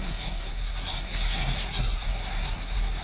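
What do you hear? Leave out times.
A motorcycle riding along, its low rumble mixed with wind rushing over the microphone.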